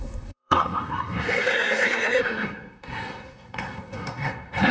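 A horse whinnying: one long, loud neigh lasting about two seconds, followed by shod hooves clip-clopping on a hard stable floor as it trots in.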